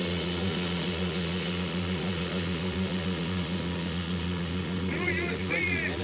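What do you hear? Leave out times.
Farm tractor diesel engines running steadily under load while driving grass mowers.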